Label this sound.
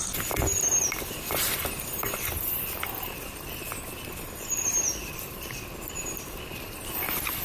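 bird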